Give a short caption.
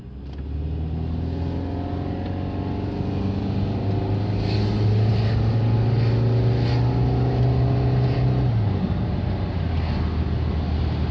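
BMW E46 316i's 1.9-litre four-cylinder engine heard from inside the cabin, pulling away and accelerating.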